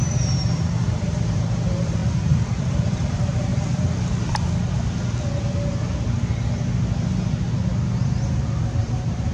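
A steady low motor rumble, like an engine running nearby. It carries a brief high whistle right at the start and a single sharp click about four seconds in.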